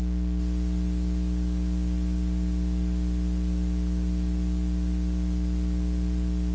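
Steady low electrical hum with a light hiss underneath, unchanging throughout; no other sound.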